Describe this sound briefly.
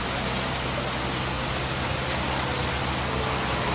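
Engine-driven generator of an electrofishing unit running steadily, its hum stepping to a different note a few times, over the rush of shallow stream water.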